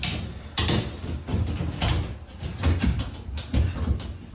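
Irregular clicks and knocks of hands working metal fittings on a PER washbasin supply plate set in the wall, with one sharper knock near the end.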